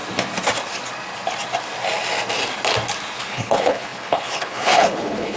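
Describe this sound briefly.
Thin clear plastic cups and a snap-on lid being handled: quiet rubbing of plastic with a few light clicks and taps.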